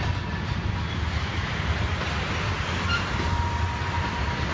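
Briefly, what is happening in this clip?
Freight train of boxcars and tank cars rolling past on an elevated line: a steady low rumble of wheels on rail.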